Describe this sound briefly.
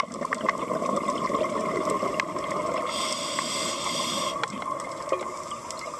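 Scuba diver breathing through a regulator underwater.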